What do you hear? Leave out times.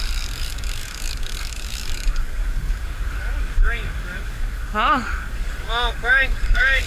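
Steady wind and water noise on a boat at sea.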